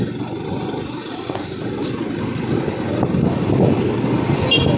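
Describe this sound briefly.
Running noise of a vehicle moving along a street, heard from on board: a low, uneven rumble with irregular buffeting.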